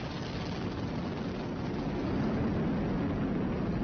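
Falcon 9 first stage's nine Merlin 1D engines firing during ascent: a deep, steady rumble that grows slightly louder about halfway through.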